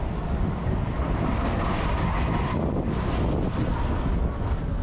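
Wind buffeting an on-ride camera's microphone as the gondola of a balloon tower ride swings through the air: a steady low rumble, with a higher hiss that cuts off about halfway through.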